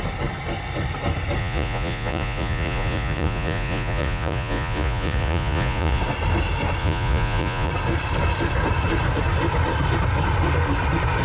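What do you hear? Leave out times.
LSWR T9 4-4-0 steam locomotive working a passenger train, its exhaust beating in a steady rhythm with a hiss of steam.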